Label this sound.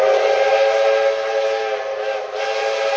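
steam whistle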